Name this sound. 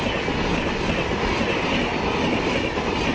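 passenger train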